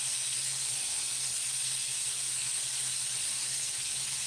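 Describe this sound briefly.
Compressed air jetting through the nozzle into a home-built five-disc Tesla turbine.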